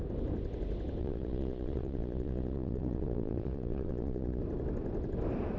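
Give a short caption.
Paramotor engine running in flight, with wind rushing over the microphone.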